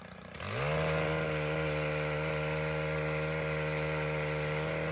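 Powered pole saw cutting an overhead branch in a hazelnut tree. Its motor spins up quickly about half a second in, runs at a steady pitch for about four seconds, then winds down near the end.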